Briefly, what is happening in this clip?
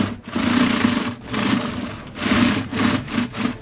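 Plastic brick-built model tank, a COBI Mark V, pushed back and forth across a table by hand, its plastic track links rattling quickly as they roll.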